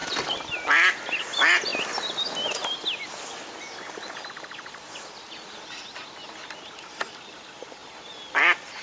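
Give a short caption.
Hen mallard used as a live decoy quacking, in single calls and short series.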